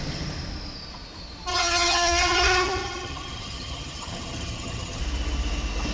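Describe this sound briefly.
Passing trains sounding their horns in greeting: a train rushes past.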